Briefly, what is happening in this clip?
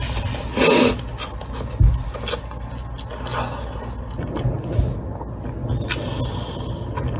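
A person chewing a mouthful of triangle kimbap close to the microphone: small irregular chewing and crunching noises.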